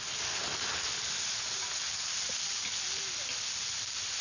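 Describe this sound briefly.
Food sizzling in a pan: a steady frying hiss that swells briefly a few times.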